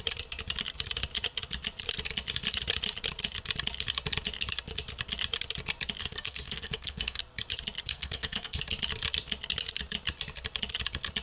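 Fast typing on a wireless Corne split keyboard with low-profile Kailh Choc White clicky switches: a dense, steady stream of key clicks with a brief break about seven and a half seconds in.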